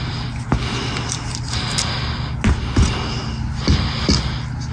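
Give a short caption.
A back scratcher rubbing over a cat's fur on a leather chair: faint scratching and rustling.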